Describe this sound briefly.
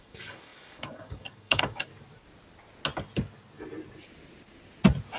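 Computer keyboard keystrokes and mouse clicks, sparse and irregular.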